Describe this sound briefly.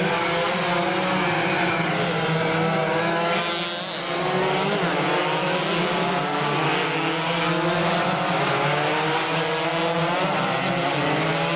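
Several 120cc two-stroke underbone racing motorcycles at full throttle, their engine notes rising and falling and overlapping as they pass.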